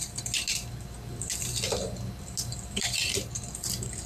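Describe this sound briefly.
A scored bar of soap being carved and broken apart by hand.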